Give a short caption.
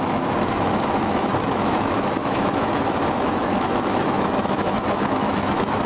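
Car engine driven hard in a hillclimb run, heard from inside the cabin with wind and road noise, running loud and continuous.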